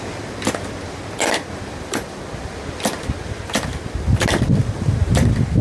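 Frog 500 model aircraft engine, set up to run on a glow plug instead of its spark ignition, giving single sharp pops roughly once a second as it is turned over. In the last two seconds the pops come faster and louder over a rough low rumble: the engine firing more often as it tries to catch.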